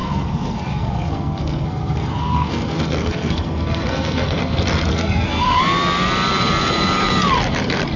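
Radio-controlled model airplane's motor and propeller whining. A fainter whine wavers and falls at first. Then the pitch rises for about a second, holds for about two seconds, and cuts off suddenly near the end, over a steady low rumble.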